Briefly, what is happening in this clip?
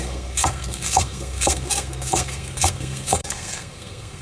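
Kitchen knife chopping garlic on a wooden cutting board.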